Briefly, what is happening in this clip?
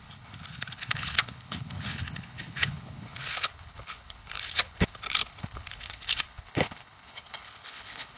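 Knife carving a wooden stick by hand: a series of short, sharp cuts and scrapes of the blade through the wood, irregularly spaced.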